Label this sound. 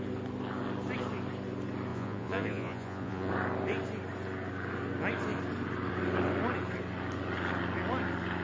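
voice counting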